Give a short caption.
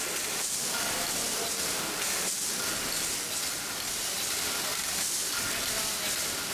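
Victorian steam pumping engine running slowly.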